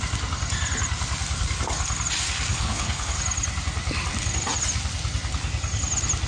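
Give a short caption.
Wood fire crackling and popping under chicken feet grilling on a wire rack, over a steady low rumble.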